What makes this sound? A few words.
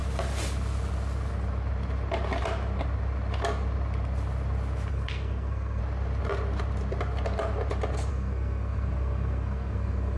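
plastic handling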